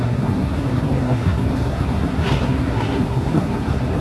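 Tadano TS-61LN truck crane's engine running steadily at idle as it is readied to drive out, with one brief sharp noise about halfway through.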